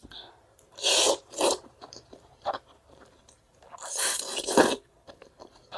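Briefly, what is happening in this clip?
Close-up chewing and wet mouth clicks of someone eating pork thukpa noodle soup.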